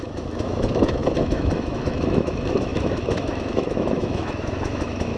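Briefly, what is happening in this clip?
KTM enduro dirt bike engine running on a rocky trail, the revs rising and falling with the throttle.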